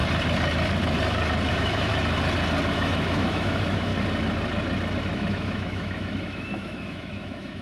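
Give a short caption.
UTB-Fiat 445 DT tractor's diesel engine idling steadily while it warms up after a cold start in freezing weather.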